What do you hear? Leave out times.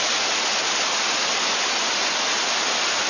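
A small waterfall and the swollen mountain-river rapids below it rushing steadily, the water running high after rain.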